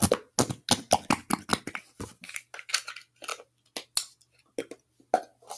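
Small plastic slime tubs and lids being shut and moved about: a rapid, irregular run of clicks and clacks.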